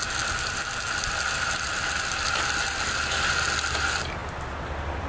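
Toilet tank fill valve hissing as mains water jets through it into a plastic bucket, with a steady high whistling tone. It cuts off suddenly about four seconds in as the float is pushed to close the valve, which is not shutting off by itself.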